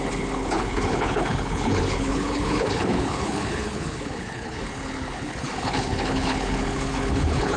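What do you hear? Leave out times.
Side-loader garbage truck running at the kerb while its hydraulic arm lifts and tips a wheelie bin.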